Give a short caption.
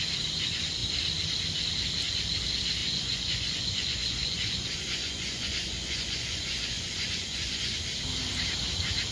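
A chorus of night insects trilling steadily, a high, fast-pulsing buzz that runs on without a break.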